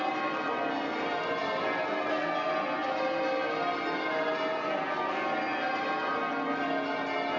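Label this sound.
church bells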